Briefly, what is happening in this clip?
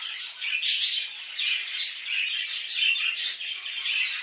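A flock of budgerigars chattering together: a dense, unbroken stream of many short, high chirps and warbles overlapping one another.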